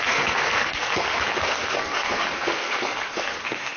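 Conference audience applauding, a dense patter of many hands clapping that slowly dies down.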